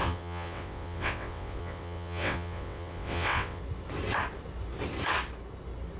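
Knife chopping half a white onion on a wooden cutting board: about six separate strokes roughly a second apart, the last three the loudest.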